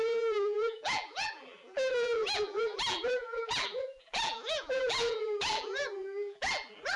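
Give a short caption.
A Boston Terrier howling.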